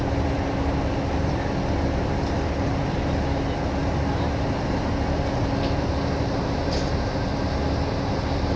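Steady loud drone of airport ramp machinery, with a constant hum underneath and a few faint high ticks.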